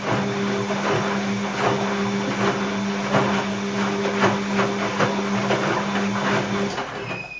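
Bosch WAB28220 front-loading washing machine turning its drum in the wash phase: a steady motor hum with laundry sloshing and splashing in the water. The hum cuts off about six and a half seconds in, and a falling whine follows as the drum comes to rest.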